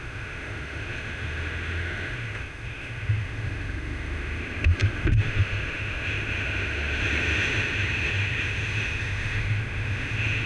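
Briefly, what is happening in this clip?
Honda CBR125's single-cylinder four-stroke engine running as the bike rides along, with wind rushing over the camera microphone and growing steadily louder as it gathers speed.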